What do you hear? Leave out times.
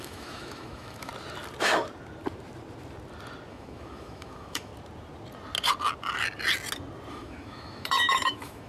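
Scattered metallic clinks, knocks and scrapes as a tin can and a steel cup are handled.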